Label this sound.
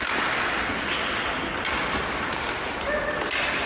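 knock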